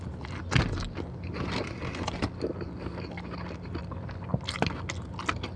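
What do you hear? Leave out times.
Close-miked eating of a chili cheese hot dog.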